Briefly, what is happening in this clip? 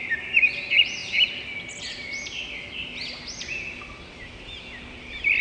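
Birds chirping.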